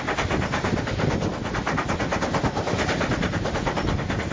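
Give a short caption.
A steam-hauled train running, heard from an open carriage window: rapid, steady exhaust beats from the steam locomotive mixed with the rumble and clatter of the carriage wheels on the rails.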